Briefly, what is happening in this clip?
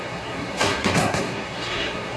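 Boxing gloves and focus mitts striking each other in sparring.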